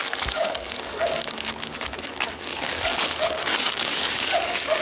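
A small clear plastic bag crinkling as gloved hands squeeze and turn it over, a dense run of crackles.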